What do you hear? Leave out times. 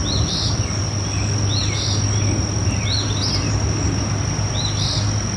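Lakeside ambience.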